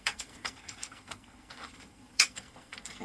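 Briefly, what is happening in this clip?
Irregular clicks, taps and light knocks of small metal parts, long-nose pliers and the plastic radio-transmitter case being handled while an antenna connector is fitted.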